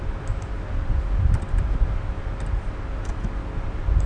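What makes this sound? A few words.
computer mouse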